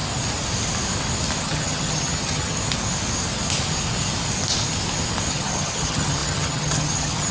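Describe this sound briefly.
Wood fire crackling.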